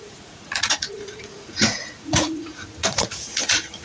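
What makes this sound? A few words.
Lego bricks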